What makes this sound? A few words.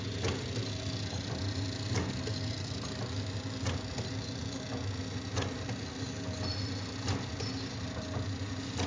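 packaging machine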